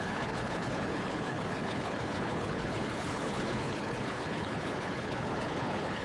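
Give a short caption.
City traffic on a wet street.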